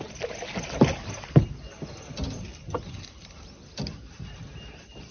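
Irregular knocks and bumps in a small fishing boat while a hooked fish is being played. The loudest is a sharp thump about a second in.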